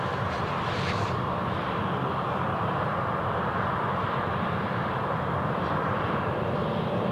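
Embraer E190's twin General Electric CF34-10E turbofan engines running steadily as the airliner moves along the runway.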